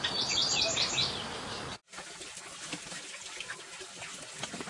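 A bird gives a quick run of about six high, falling chirps over a steady hiss of forest ambience. About two seconds in, the sound cuts abruptly to a quieter outdoor background with faint scattered clicks and knocks.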